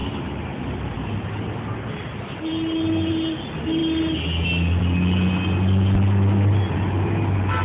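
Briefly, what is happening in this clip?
Busy road traffic with a steady rumble of engines and tyres and many short horn toots.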